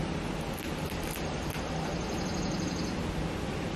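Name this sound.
razor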